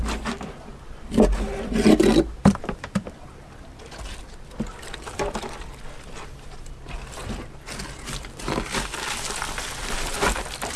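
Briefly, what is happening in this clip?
Kitchen knife chopping octopus and fish bait on a wooden cutting board: irregular sharp knocks of the blade striking the board.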